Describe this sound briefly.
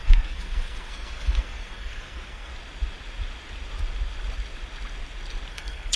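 Shallow river water rushing steadily over cobbles, with a low rumble and a few sharp clicks and knocks close by.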